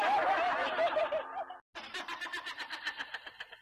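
Vintage Khmer pop record: a voice wavering up and down in pitch in a laugh-like way trails off. After a brief break, a new passage starts with fast, even pulsing of about seven or eight beats a second.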